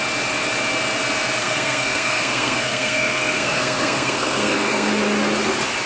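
Shark Navigator Lift-Away Professional NV356E upright vacuum cleaner running steadily: an even rush of air with a steady high whine over it.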